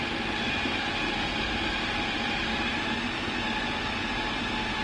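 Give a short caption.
Electric food processor running steadily, its motor giving a constant whirring note as the blade grinds minced lamb, soaked bulgur, onion and bell pepper into a smooth paste.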